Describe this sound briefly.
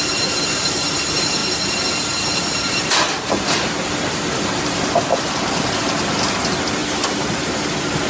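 CNC sawmill line running, its motors and powered roller conveyor making a steady mechanical hum.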